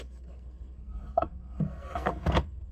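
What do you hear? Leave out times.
Handling of a countertop air fryer: scattered knocks, clicks and clatter of its basket and body being moved and its timer dial being turned.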